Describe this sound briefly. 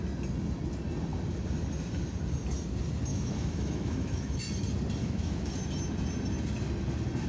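Freight cars of a mixed freight train rolling past at about 29 mph: a steady rumble of steel wheels on rail, with a few sharp clacks over the rail joints.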